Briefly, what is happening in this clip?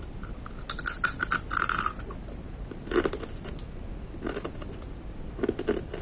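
A Pringles crisp bitten and chewed close to the microphone.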